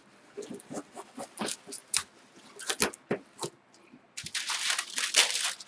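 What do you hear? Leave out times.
A homemade bamboo-toothpick baren rubbed over print paper on an inked lino block, making short scratchy strokes as it burnishes the ink onto the paper.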